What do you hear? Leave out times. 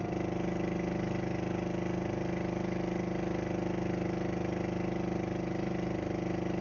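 Outrigger boat (bangka) engine running steadily at cruising speed, one constant engine note with a regular low throb.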